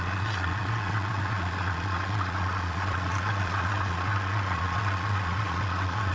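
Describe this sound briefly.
Steady low electric motor hum with a faint higher whine held at one pitch, as from a wood lathe's motor running without any cutting heard.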